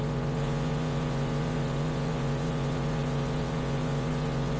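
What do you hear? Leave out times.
A steady low hum made of several fixed tones, unchanging in pitch and level, over a faint even hiss.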